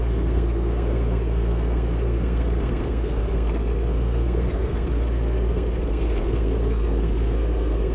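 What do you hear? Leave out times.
Single-cylinder four-stroke Predator kart engine running steadily at low speed, heard from on board the kart, under a heavy low rumble of wind on the microphone.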